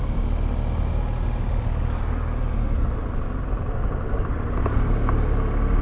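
BMW R1200GS flat-twin engine running under way, over a heavy low wind rumble; near the end its pitch climbs steadily as the bike accelerates.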